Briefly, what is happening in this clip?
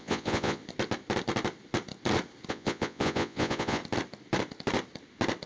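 Backyard aerial fireworks firing a grand finale.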